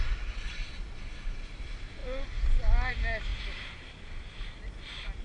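Skis carving and scraping over hard, windblown snow, with wind buffeting the camera microphone as a gusty low rumble. About halfway through comes a short run of high, bending squeaks or calls.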